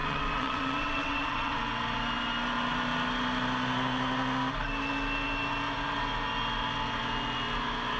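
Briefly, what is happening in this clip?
In-car sound of a Mini Miglia race car's A-series engine pulling hard, its pitch climbing slowly.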